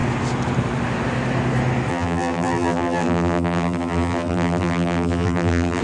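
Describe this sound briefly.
Steady hum and rushing fan noise of a newly installed York packaged rooftop air-conditioning unit running.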